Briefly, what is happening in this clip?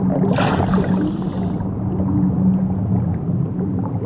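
Underwater ambience: a steady low hum.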